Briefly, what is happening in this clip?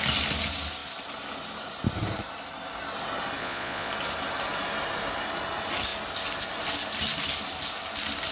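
Vacuum cleaner running through its hose, sucking up small hard debris (plastic beads, pushpins, gritty crystals) from carpet.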